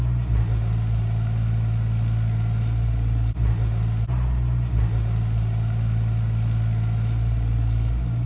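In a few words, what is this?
engine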